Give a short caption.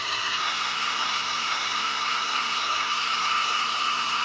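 Homemade pickup coil winder built from a sewing machine, winding enameled wire onto a humbucker bobbin.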